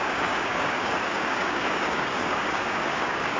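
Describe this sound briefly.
Large audience applauding steadily in a standing ovation: dense, even clapping with no break.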